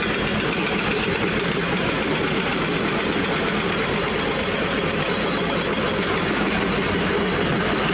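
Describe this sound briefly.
Diesel engines of crawler excavators, Hitachi Zaxis and Komatsu PC200, running steadily as a continuous, even drone.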